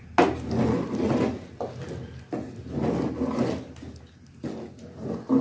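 A wooden spatula stirs and scrapes thick masala gravy in an aluminium pressure cooker, in repeated strokes, as the masala is fried.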